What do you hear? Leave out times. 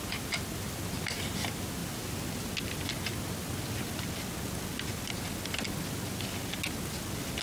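Small plastic Lego pieces clicking and clacking as hands load brick ammunition into a Lego rubber-band pistol and hook its rubber bands.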